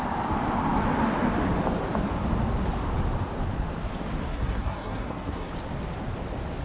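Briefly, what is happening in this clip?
Wind buffeting the microphone over the steady wash of sea waves on a rocky shore.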